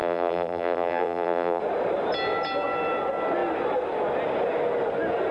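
Boxing arena crowd noise, a dense steady hubbub. About two and a half seconds in, a steady horn-like tone starts twice in quick succession and holds for about a second and a half.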